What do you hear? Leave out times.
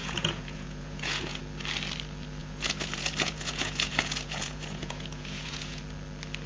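Plastic mailer packaging crinkling and rustling in irregular bursts as it is handled and opened by hand, with small clicks.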